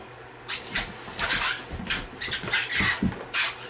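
Scuffling of a grappling struggle as a man is taken down to the floor: irregular shuffles and rustles with several dull thumps, mixed with heavy breaths.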